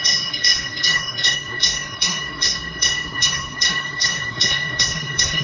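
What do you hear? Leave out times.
Electric-bell (電鈴式) level-crossing warning bell ringing continuously, a rapid repeated metallic clanging with a ringing tone held between the strokes.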